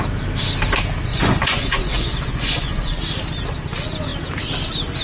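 Chickens clucking, with small birds chirping, and a single sharp knock about one and a half seconds in.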